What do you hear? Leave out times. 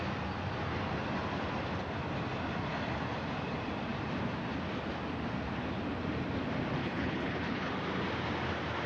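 Diesel freight locomotive's multi-chime air horn blowing three long blasts.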